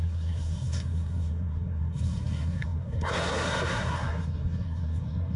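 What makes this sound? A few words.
pole saw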